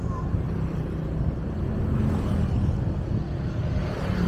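Honda PCX scooter on the move: a steady engine hum under loud wind and road noise.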